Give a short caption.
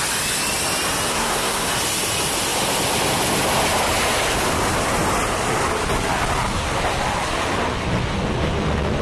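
F-35B Lightning II jet engine running loud on a carrier flight deck: a steady roar with a faint high whine that glides up and down in pitch.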